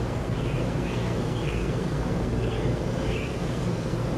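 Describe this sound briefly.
Steady background hiss with a low hum: room tone.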